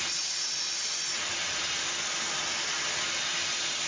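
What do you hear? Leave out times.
High-speed CNC spindle driving a DRB230 R0.5 long-neck ball end mill through tough pitch copper, a steady hiss of oil mist and cutting over a faint hum, through roughing and finishing passes.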